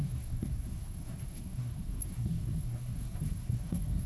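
Marker writing on a glass lightboard: short light taps and strokes of the tip, over a steady low hum.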